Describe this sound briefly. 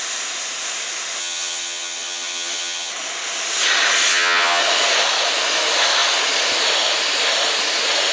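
Double-action airbrush hissing as it sprays in short detailing strokes, the air flow rising and falling with the trigger.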